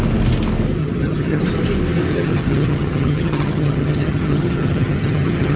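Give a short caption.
Steady low engine and tyre rumble of a car driving along, heard from inside the cabin.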